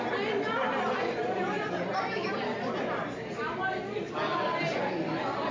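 Several people talking over one another in overlapping chatter, including a drawn-out "hiiii" greeting near the start.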